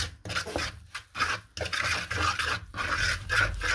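Wooden stirring stick scraping and rubbing through thick, wet corn-flour and yogurt batter in a bamboo bowl. It makes a run of uneven strokes, about two a second.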